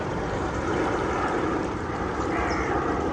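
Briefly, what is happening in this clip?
Large aeroplane flying overhead: a steady drone of its engines.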